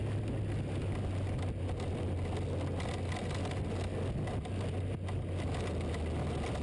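Honda GoldWing 1500's flat-six engine running at a steady low note while the motorcycle is ridden along, picked up by a bike-mounted action camera with wind rushing over the microphone.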